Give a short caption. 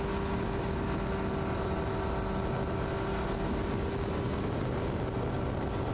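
Light bushplane's Rotax four-cylinder engine and propeller at takeoff power, heard from inside the cabin.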